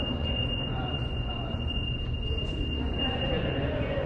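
A steady high-pitched whine that fades out near the end, over a constant low rumble of background noise.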